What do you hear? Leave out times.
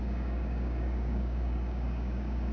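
Steady low-pitched hum with a few faint steady tones above it and no distinct events.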